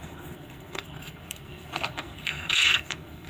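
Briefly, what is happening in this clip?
Cardboard box and plastic packaging being handled, with rustling and scraping.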